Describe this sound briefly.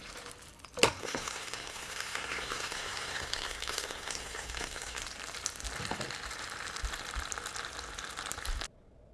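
Oil sizzling in a nonstick frying pan as a pork-filled rice paper wrap fries and is pressed flat with a spatula. A few sharp clicks are heard.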